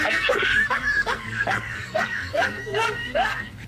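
People laughing in a run of short, repeated bursts, two or three a second, fading near the end.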